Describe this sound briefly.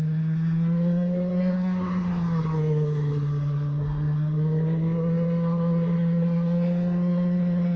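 Snowmobile engine running under steady throttle, its pitch easing slightly up and down as it rides.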